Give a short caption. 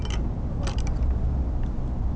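Climbing hardware clinking as a rope is handled.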